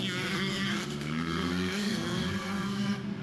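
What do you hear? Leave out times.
Several motocross dirt bikes racing, their engines revving up and down over and over as the riders accelerate, shift and back off through corners and jumps.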